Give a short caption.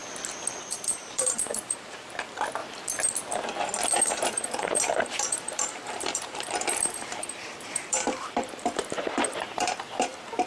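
Dry kibble clicking and rattling in a stainless steel dog bowl as a Doberman eats from it and a hen pecks at it, with the metal tags on the dog's collar jingling.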